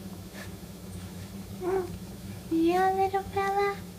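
Baby cooing: a short coo about two seconds in, then two longer, steady, high-pitched vowel coos near the end.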